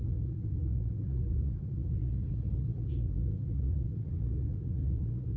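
Steady low hum of room background noise, with no other distinct sound.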